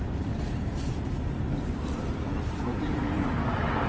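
Steady low rumble of a vehicle cabin, with faint voices in the background from about two seconds in.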